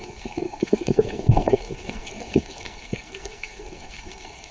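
A diver's grunts heard underwater as a few short, low thumps at uneven intervals, the loudest about one and a half seconds in; the grunting is a lure to draw a curious uku in.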